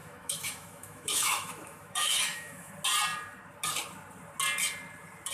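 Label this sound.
wok spatula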